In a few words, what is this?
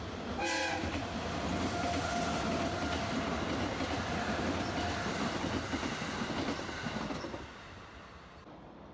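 train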